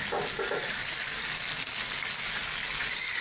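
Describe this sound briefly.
Chicken and fresh tomatoes sizzling in hot ghee in an iron karahi, with a steady frying hiss.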